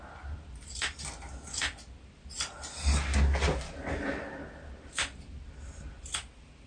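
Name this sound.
scissors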